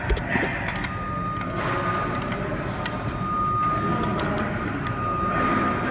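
Scattered light metallic clicks of a box-end wrench on the lock nut of a valve rocker adjusting screw on a CAT C7 diesel cylinder head, as the lock nut is loosened to set the exhaust valve lash. A thin steady whine runs behind from about a second in until near the end.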